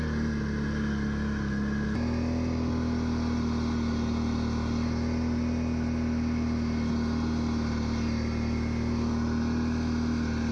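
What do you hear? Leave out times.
Can-Am 6x6 ATV's V-twin engine running at a steady speed under way.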